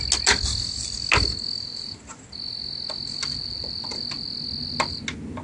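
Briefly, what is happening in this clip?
Sharp clicks of the garage door keypad being pressed.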